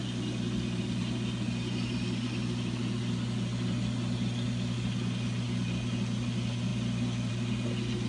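Steady low hum with a faint hiss, from a reef aquarium's running pumps and equipment.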